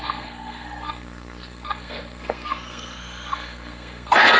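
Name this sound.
heart monitor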